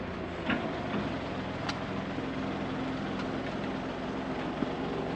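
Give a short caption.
Truck engine running steadily to drive a truck-mounted hydraulic loader crane that is lifting concrete slabs, with a few short sharp knocks along the way.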